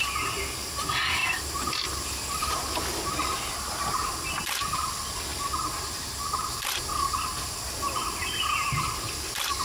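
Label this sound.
camera shutter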